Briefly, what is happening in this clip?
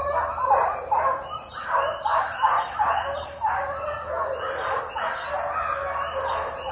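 A pack of beagles baying on a rabbit track.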